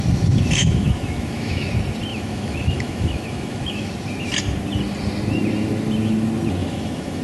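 North American river otter snorting twice, a short sharp huff about half a second in and another about four and a half seconds in. Faint bird chirps sound in the background.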